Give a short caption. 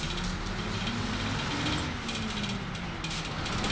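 Jelcz M11 city bus's diesel engine heard from inside the bus while under way.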